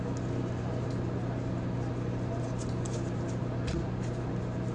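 Steady low electrical hum with faint sliding and rustling of trading cards being flipped through by hand, and one sharp click about four seconds in.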